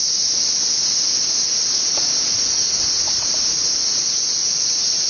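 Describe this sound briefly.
Cicadas buzzing.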